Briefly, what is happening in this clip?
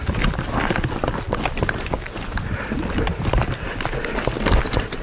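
Mountain bike rolling over a rough dirt trail: tyres on dirt and gravel under a steady rustle, with the bike rattling and many irregular sharp knocks as it goes over stones and bumps.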